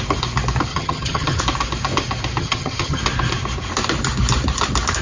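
Hand burnisher rubbed quickly back and forth along the edge of an elephant-skin and tooling-leather holster piece, heard as a faint, dense run of light ticks.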